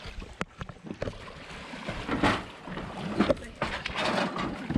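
Pool water splashing and sloshing in irregular surges as a springer spaniel and a person swim.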